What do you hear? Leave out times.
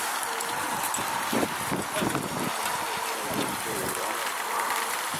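Indistinct voices over a steady outdoor hiss, likely wind on the microphone. The soft hoofbeats of a horse pulling a carriage come through now and then.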